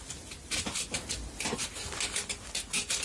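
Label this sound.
scrubbing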